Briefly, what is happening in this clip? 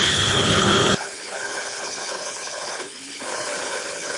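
Handheld power saw cutting through wood, its motor pitch sagging and recovering as the blade loads up in the cut.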